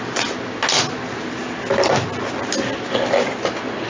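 Small box cutter slitting the tape seal on a cardboard trading-card box, then the box being handled: soft scrapes and clicks, the loudest about one and two seconds in.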